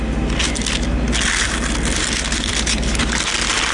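Wax paper crinkling and crackling as it is peeled up by hand from cured epoxy on fiberglass, in many small irregular crackles.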